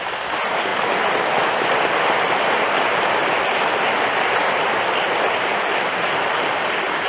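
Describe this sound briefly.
Audience applauding.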